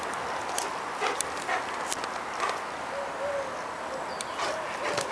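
Dogs playing on bark mulch: scattered soft taps and scuffs of paws, a few short whimpers about three and a half and four and a half seconds in, and a louder knock near the end, over a steady background hiss.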